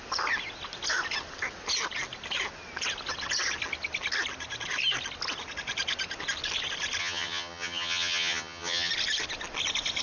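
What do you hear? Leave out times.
Birds chirping and calling: many short, sharp chirps.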